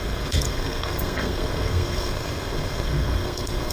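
Clicks from working a computer: one sharp click about half a second in, then a few faint clicks, over low room hiss.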